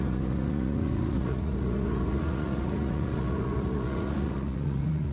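2005 Ford F-250's 6.0 L Powerstroke V8 turbodiesel heard from inside the cab, running well at full operating temperature. The engine note rises for about two seconds, falls back, then runs steadily.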